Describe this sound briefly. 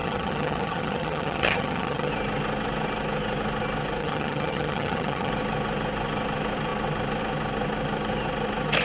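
A vehicle engine idling steadily.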